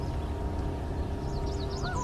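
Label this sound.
bird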